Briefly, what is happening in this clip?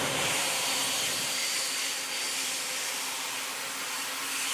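Freight train rolling through a curve, with faint wheel squeal from the wagons.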